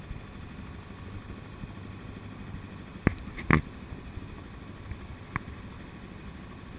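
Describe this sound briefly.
Steady low wash of water and air around a sailboat under way, with a few sharp knocks on the boat.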